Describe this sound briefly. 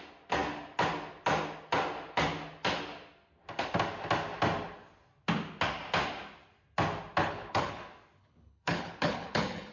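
Hammer blows on a painted tulip-wood cabinet carcass, knocking a panel home during assembly.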